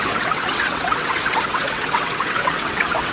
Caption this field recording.
small creek entering the baltic sea at the seashore